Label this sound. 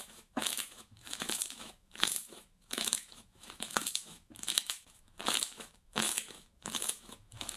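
slime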